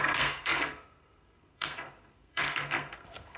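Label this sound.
metal parts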